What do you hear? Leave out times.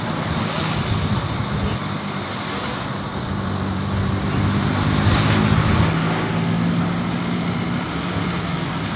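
Car engine and road noise heard from inside the car while driving.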